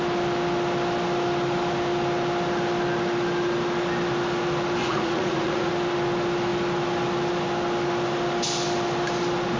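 Steady machine hum with one constant mid-pitched tone from a CNC router's motors and drives while the Z axis lowers the bit onto its touch plate. A brief faint rustle comes near the end.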